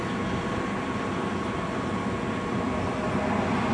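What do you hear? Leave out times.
Highway traffic.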